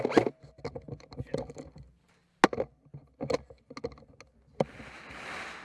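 Airsoft rifle fire: a quick string of sharp cracks at the start, then scattered clicks and single cracks, and a soft rushing noise near the end.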